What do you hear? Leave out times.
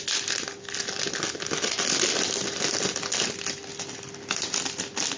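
Small plastic bags of craft beads crinkling as they are squeezed and opened, with beads clicking as they are shaken out onto slime.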